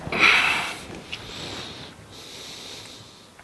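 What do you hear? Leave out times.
Four-jaw lathe chuck being turned over by hand and its jaws adjusted with the chuck key while a workpiece is dialed in: irregular mechanical clicks and rattles from the chuck and spindle.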